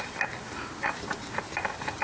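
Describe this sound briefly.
Black nitrile-gloved hand turning a new Motorcraft FL910S spin-on oil filter onto its mount by hand, giving a rapid, irregular patter of small clicks and rubbing.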